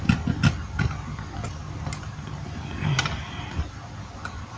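Light, irregular clicks and taps of small circuit boards being handled and set against each other: a Raspberry Pi 2 held and moved over a LattePanda board.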